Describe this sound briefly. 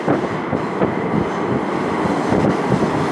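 New York City subway train approaching through the tunnel, its rumble slowly growing louder, with scattered sharp clicks and knocks from the track.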